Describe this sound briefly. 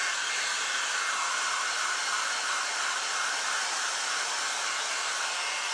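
A small handheld electric hair dryer running steadily, blow-drying the fur of a squirrel mount. Its rushing tone shifts a couple of times as it is moved about.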